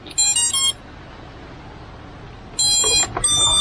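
Brushless drone motors sounding the 4-in-1 ESC's power-up tones: a quick run of rising beeps about half a second in, then a lower and a higher beep near the end, the ESC signalling that it has power and is ready.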